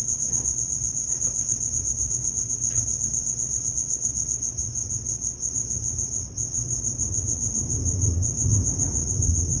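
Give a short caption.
Cricket-like insect chirping: one high, steady tone pulsing rapidly and evenly without a break.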